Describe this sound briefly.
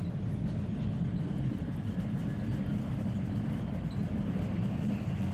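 Older MBTA Red Line subway car running through the tunnel, heard from inside the car: a loud, steady, low rumble of wheels and motors on the rails.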